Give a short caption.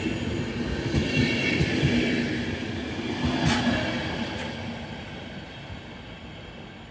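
PKP Intercity passenger coaches rolling past at the platform: a steady rumble of wheels on rail with knocks over the rail joints.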